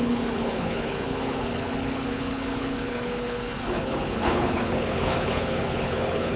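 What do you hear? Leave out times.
Volvo EC 300E crawler excavator's diesel engine running under hydraulic load, its pitch stepping up and down as the boom and bucket dig and the machine swings.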